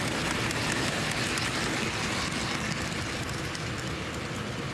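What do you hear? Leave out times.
OO gauge model freight train, a Hornby Class 60 diesel hauling a long rake of wagons, rolling past on model track.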